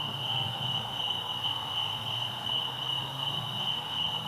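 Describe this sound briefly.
Night insects, such as crickets or katydids, chirping in a steady chorus: a high trill pulsing evenly.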